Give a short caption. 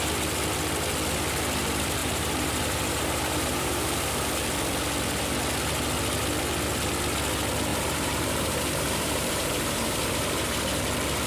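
A Bristol Hercules 14-cylinder sleeve-valve radial engine running on a ground run, turning its propeller. It is loud and steady.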